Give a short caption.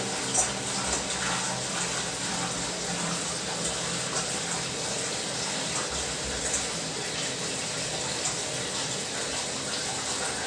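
Kitchen tap running steadily, water rinsing the shop-bought cabbage in the sink.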